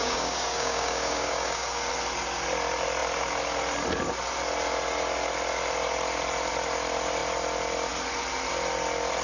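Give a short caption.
Electric jigsaw running steadily, its reciprocating blade cutting through a hardwood panel to clear out a mortise between drilled holes.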